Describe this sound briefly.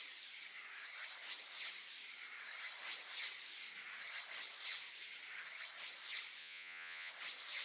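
Battery-powered 80 mm electric ducted-fan tether car running flat out around the circle.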